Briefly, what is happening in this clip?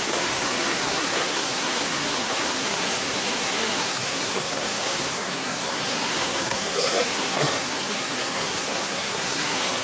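Steady rushing of shallow floodwater, an even hiss with no break.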